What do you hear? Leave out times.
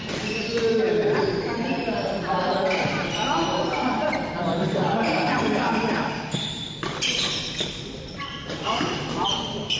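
Badminton rackets striking a shuttlecock in rallies, sharp knocks at irregular intervals, with players' footfalls and voices in a large echoing hall.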